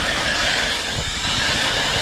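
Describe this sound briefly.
Powered ice auger boring a hole through lake ice: a steady, loud grinding rush of the blades cutting and throwing ice chips.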